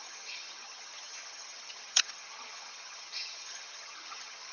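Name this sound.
click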